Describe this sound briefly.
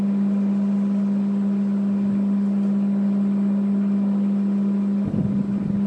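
A steady, low-pitched hum, the loudest sound throughout, with a few soft taps and rustles as spring-roll wrappers are peeled, filled and rolled on plastic plates.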